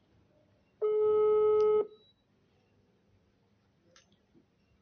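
Ringback tone from a mobile phone on speakerphone as an outgoing call rings: one steady, slightly buzzy beep about a second long, starting about a second in.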